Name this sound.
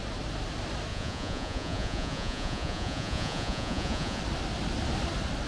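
sea waves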